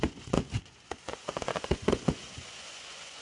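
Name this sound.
pops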